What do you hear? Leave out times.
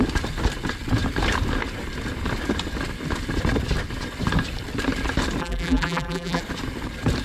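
Mountain bike riding down a dirt trail, heard from a camera mounted on the bike or rider.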